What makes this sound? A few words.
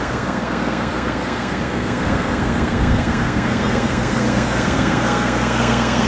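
wind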